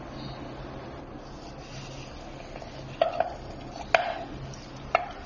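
An orange half is twisted and pressed by hand on a plastic citrus reamer juicer, rubbing and squishing softly, with four sharp clicks or knocks of the plastic in the second half.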